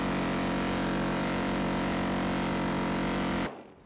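Dillon Aero M134 minigun, an electrically driven six-barrel 7.62 mm Gatling gun, firing one sustained burst at about 50 rounds a second: a continuous loud buzz that cuts off suddenly near the end.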